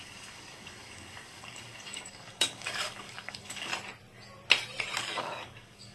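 A metal ladle knocking twice against a metal pot of soya chunk curry, each knock followed by about a second of scraping and stirring.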